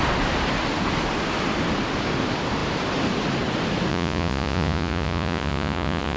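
Ocean surf washing steadily onto a rocky sandy shore, with wind rumbling on the microphone.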